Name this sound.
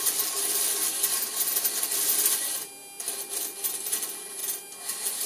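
servo motor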